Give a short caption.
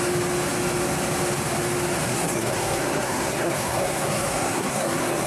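Steady drone of printing-plant machinery running, an even noise with a constant hum through it.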